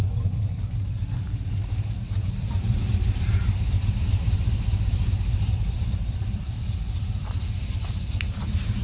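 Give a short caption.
Chevy Silverado 3500's 6.0-litre V8 with a stage 2 truck cam, heard through long-tube headers, an X-pipe and a true dual exhaust.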